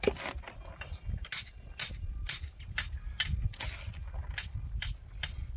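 Sharp metallic clicks, about two a second, as rice is spooned into a metal cooking pot over fried cabbage: a metal utensil tapping the pot. A low rumble runs underneath.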